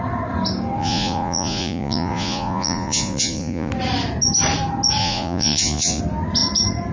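Female brown-chested jungle flycatcher (sikatan rimba dada coklat) giving a rapid series of short, sharp, high calls, several a second, many sliding down in pitch and some starting with a click. These are the calls of a female in breeding condition calling for a male.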